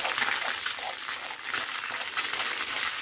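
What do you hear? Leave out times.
Egg sizzling in hot coconut oil in a non-stick frying pan, with a wooden spoon scraping through it as it is torn into bits. There are frequent small crackles and scrapes over a steady sizzle.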